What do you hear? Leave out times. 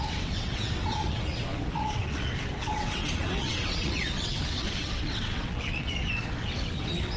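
Many wild songbirds chirping and trilling at once.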